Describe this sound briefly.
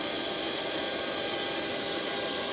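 Electric air pump running steadily, blowing air through a hose into a large vinyl inflatable as it fills: a constant rushing hum with a high steady whine.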